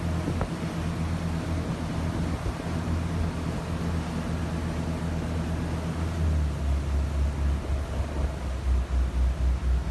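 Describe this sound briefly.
The engine of the small ferry Funauki-maru running under way: a deep, steady drone with a pulsing beat.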